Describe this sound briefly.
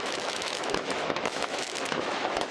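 New Year's Eve fireworks and firecrackers going off all across a city at once: a continuous rattle of overlapping bangs and crackles with no pause.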